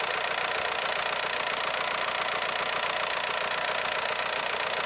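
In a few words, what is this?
diesel engine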